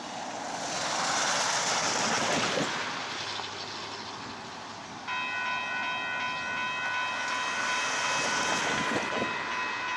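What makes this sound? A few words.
crossing bell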